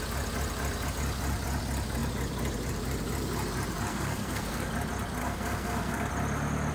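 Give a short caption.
1952 Nuffield tractor engine idling steadily, with an even, rapid chugging beat.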